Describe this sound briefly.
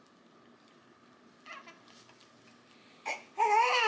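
Newborn baby crying.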